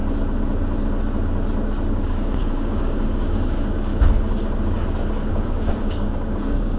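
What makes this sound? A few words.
bus engine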